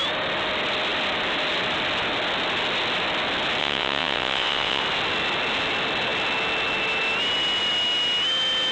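Multiplex EasyStar's electric pusher motor and propeller whining in flight under heavy wind rush on the onboard camera. The whine glides sharply up in pitch at the start, drops a little about four and a half seconds in, and steps up twice near the end as the throttle changes.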